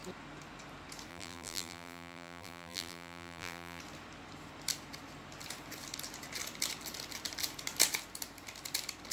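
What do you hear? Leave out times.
Plastic wrapper of a packaged Dan Cake chocolate muffin crinkling and tearing as it is opened by hand.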